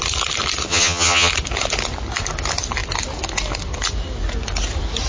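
Plastic snack wrapper being crinkled and torn open by hand: a dense run of crackles that thins out after about four seconds.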